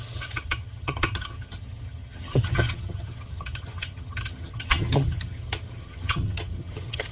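Gloved hands handling a partly stripped Husqvarna 44 chainsaw: many light clicks and taps of its parts, with a few dull thumps about two and a half, five and six and a half seconds in.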